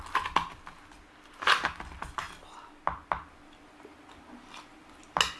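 Scattered clinks and knocks of dishes and utensils being handled, about eight or nine sharp strikes, with a low rumble under the first half.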